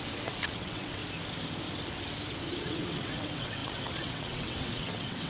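A bird chirping in short, high phrases repeated about every two-thirds of a second, over a faint outdoor background, with a couple of faint clicks about half a second in.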